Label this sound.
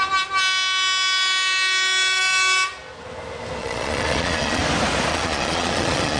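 train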